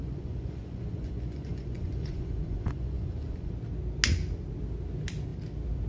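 A few short sharp clicks over a low background hum, the loudest a little past the middle: a pocket lighter being clicked to melt and fix the cut macrame cord ends.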